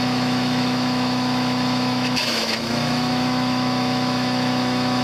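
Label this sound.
wood chipper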